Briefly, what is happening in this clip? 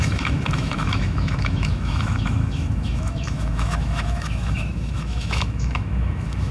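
Plastic toy trucks being handled and pushed over dirt, with scattered sharp clicks and knocks of plastic against plastic over a steady low rumble.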